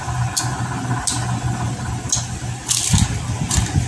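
Close-up eating sounds of crispy deep-fried pork belly (lechon kawali) being chewed: wet mouth sounds with short crackling crunches every second or so, the loudest just after three seconds in, over a steady low hum.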